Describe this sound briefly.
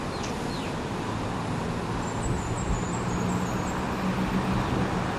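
Steady city road traffic noise, with vehicle engines running throughout.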